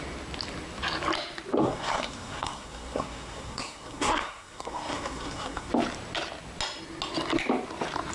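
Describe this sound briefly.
Irregular clinks, taps and scrapes of a utensil and food pieces against a slow cooker's crock as cubed chicken breast and sliced vegetables are added.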